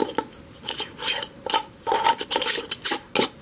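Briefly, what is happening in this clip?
Craft materials being handled on a work table: a run of light, irregular taps, clicks and rustles.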